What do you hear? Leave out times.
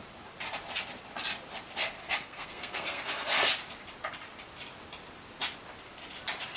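Kittens' claws scratching and scrabbling at a cardboard box wall as they climb it: a series of short, irregular scratches.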